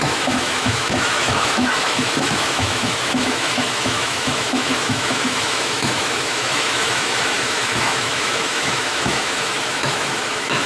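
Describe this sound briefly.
Food sizzling in a Copper Chef frying pan.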